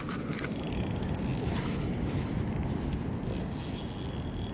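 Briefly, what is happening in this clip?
Steady low rumble of wind on a body-worn camera microphone.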